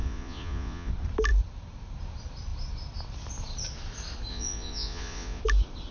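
Outdoor background noise with faint bird chirps, broken by two sharp knocks, one about a second in and one near the end.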